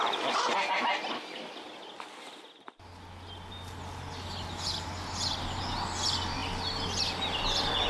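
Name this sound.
rural ambience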